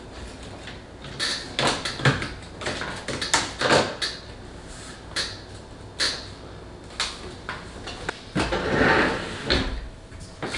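Handling noise from fitting insulation trim pieces onto a dishwasher: a string of irregular knocks and clicks, with a longer scraping rustle about eight and a half seconds in.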